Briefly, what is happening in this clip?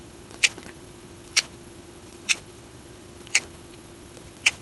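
Dritz snap pliers with a hole-punch attachment punching holes through ponte knit fabric.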